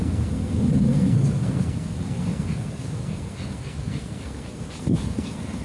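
Wind rumbling on the phone's microphone outdoors, slowly fading, with a single thump about four and a half seconds in.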